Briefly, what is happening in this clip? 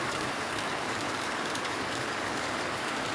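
Heavy rain pouring steadily: a dense, even hiss of falling water with faint scattered drop ticks.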